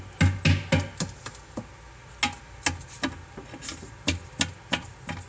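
Irregular light taps and clicks, about fifteen, bunched in the first second and a half: a small plastic toy figure knocking and hopping along a wooden tabletop.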